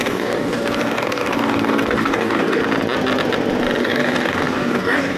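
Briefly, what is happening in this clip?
Yamaha RX-King two-stroke motorcycle engine running on the move.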